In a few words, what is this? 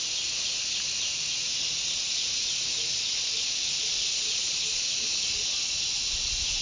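insects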